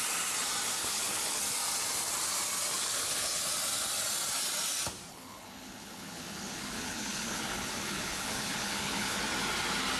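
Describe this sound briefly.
CNC plasma cutting torch cutting steel plate: a loud, steady hiss of the arc.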